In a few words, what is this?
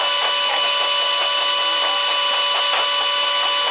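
machine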